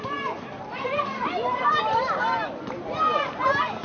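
Several young voices shouting and calling over one another during a youth soccer match, with no single clear speaker.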